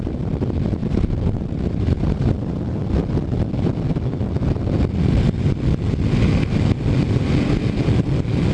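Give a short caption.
Honda CBR250R motorcycle cruising at speed: steady wind rush over the bike-mounted microphone with the engine running underneath.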